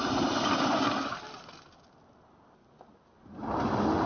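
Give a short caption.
A car's wheels spinning in loose beach pebbles and flinging stones, in two long surges with a lull between: the car is stuck in the pebbles.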